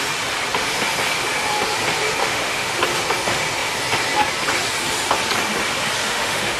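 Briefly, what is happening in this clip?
Narrow-gauge passenger train rolling along, its cars clattering and rattling steadily over the rails.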